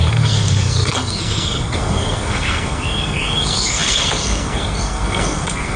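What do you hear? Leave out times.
Brass valve spindle and knob of a vintage Max Sievert blowtorch being handled and fitted together by hand: scattered light metallic clicks and taps.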